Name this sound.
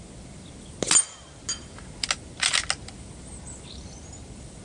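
steel target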